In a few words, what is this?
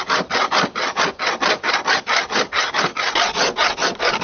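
metal file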